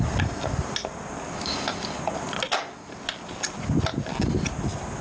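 Scattered light clicks and ticks of a thin wire and a charger cable being threaded by hand through a motorcycle's frame, with handling rustle.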